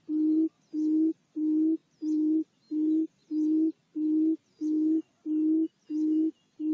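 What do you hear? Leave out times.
Barred buttonquail's low booming call.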